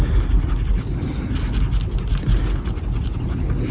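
Eraser pen rubbed back and forth on a comic book's paper cover, a faint quick scratching as it works at a stain.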